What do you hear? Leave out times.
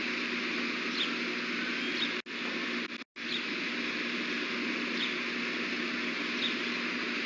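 Steady outdoor background noise with a low hum, with short high bird chirps scattered through it; the sound cuts out completely for a moment several times.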